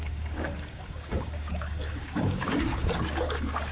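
Steady low rumble of wind on the microphone on an open boat at sea, with faint irregular sounds of water against the hull.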